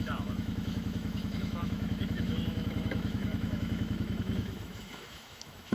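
Quad bike (ATV) engine idling close by with a steady, even pulse, then dying away and stopping about four and a half seconds in.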